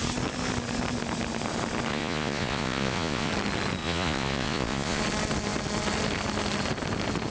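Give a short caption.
3DR Solo quadcopter's motors whining at idle.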